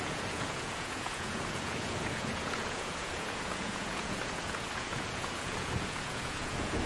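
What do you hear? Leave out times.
Steady rain with a roll of thunder.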